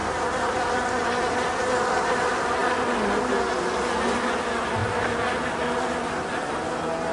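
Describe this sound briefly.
Honey bees buzzing at a hive entrance: a steady, dense hum of many wings at several overlapping pitches.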